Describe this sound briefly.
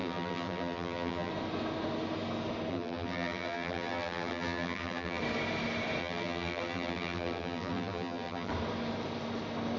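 Takisawa TC-4 CNC lathe powered up, giving a steady machine hum and whine made of several fixed tones.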